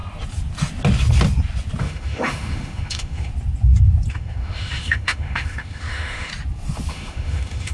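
Close-up eating sounds: chewing and mouth noises, with irregular small clicks and scrapes of a spoon against plastic food containers.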